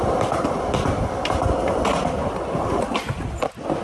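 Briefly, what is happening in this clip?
Skateboard wheels rolling on a concrete walkway, a steady rumble broken by many sharp clacks of the board against the ground.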